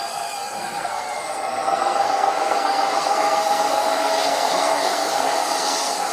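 1/12-scale T150K RC tractor running, a steady mechanical hum with a whine that rises and falls in the first second and a half, getting louder about two seconds in.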